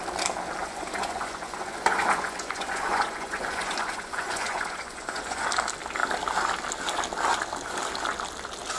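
Thick chickpea and colocasia curry bubbling at a boil in an open aluminium pressure cooker, after ground roasted coconut has been added, with a metal ladle stirring it and now and then clicking against the pot.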